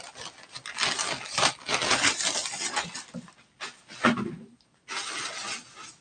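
Rustling and crinkling of handled shopping items and their packaging, in irregular bursts with short pauses.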